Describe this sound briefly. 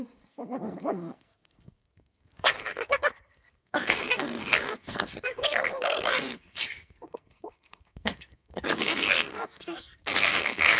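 A small dog growling in repeated bouts, some short and some drawn out, as a hand reaches for the chew stick it is gnawing: protective guarding of its chew.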